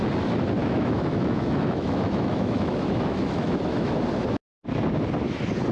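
Sea surf washing over rocks, with strong wind buffeting the microphone. The sound cuts out for a moment about two-thirds of the way through, then the wind and surf go on.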